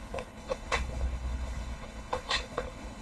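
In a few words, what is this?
USB plug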